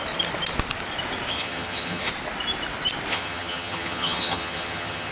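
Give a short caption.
Scattered sharp clicks and clinks of steel carabiners being handled on a safety cable.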